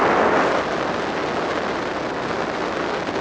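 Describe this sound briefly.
Wind buffeting the microphone of a camera on a moving motorcycle: a loud, rough, fluctuating rush with no clear engine note.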